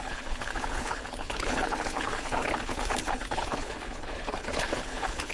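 Mountain bike descending fast over a loose rocky trail: tyres crunching and skittering over marble-like loose stones, with many sharp clicks and knocks from rocks and the bike.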